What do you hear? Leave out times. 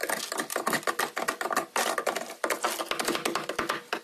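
Dry ice pellets and a hand tool clattering and scraping on a car's bare sheet-metal floor as frozen sound-deadening is chipped and cracked off: a fast, continuous clatter of clicks with brief lulls.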